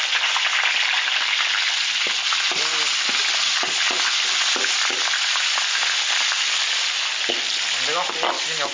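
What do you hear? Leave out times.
Fish heads frying in hot oil in a large iron wok, a loud steady sizzle.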